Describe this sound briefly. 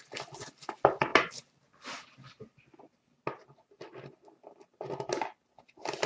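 Hands opening a cardboard trading-card box: irregular crinkling, tearing and scraping of packaging in short bursts, with brief pauses.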